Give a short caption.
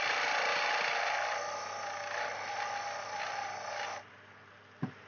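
Small electric wood lathe running with a steady hum while a chisel cuts a turning teak chess piece.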